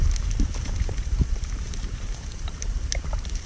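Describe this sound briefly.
Underwater sound through an action camera's waterproof housing: a low water rumble with scattered clicks and knocks.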